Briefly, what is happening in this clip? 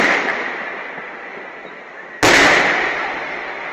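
Aerial firework shells bursting overhead.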